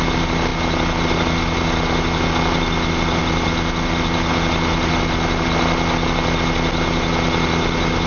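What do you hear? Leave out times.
Light high-wing airplane's piston engine and propeller running steadily on the ground with the plane standing still, an even, unchanging drone heard from a camera on the tail.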